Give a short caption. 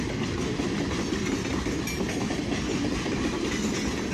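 Freight cars of a passing train rolling by, steel wheels clicking over the rail joints with a steady rumble.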